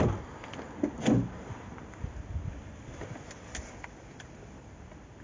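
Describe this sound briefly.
Nissan Qashqai's car door being handled.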